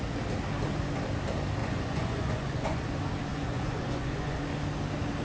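Diesel engine of heavy lifting machinery running steadily at a constant low hum, as the crane works on the salvage.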